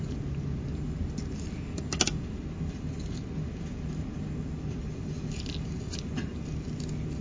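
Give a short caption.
Fillet knife cutting and scraping through a fish on a plastic cutting board, with scattered sharp taps and clicks of the blade on the board.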